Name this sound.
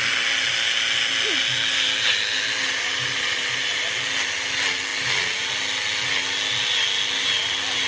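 hammer drill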